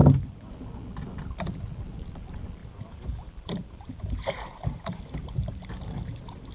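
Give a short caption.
Irregular knocks and thumps over a steady low rumble.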